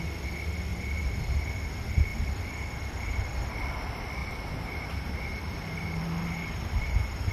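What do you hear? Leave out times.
A steady high chirp of crickets, pulsing evenly, over a low rumble of distant city traffic, with a couple of soft pops from a small wood fire burning in a kettle grill.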